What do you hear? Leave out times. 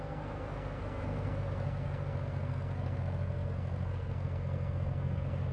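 McCormick Farmall tractor's four-cylinder engine running steadily at low speed as the tractor drives slowly past.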